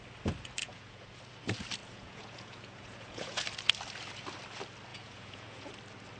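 A hooked fish splashing at the surface beside a boat as it is played and netted, heard as several short splashes and knocks, most around the middle, with one sharp click. A low steady hum runs underneath.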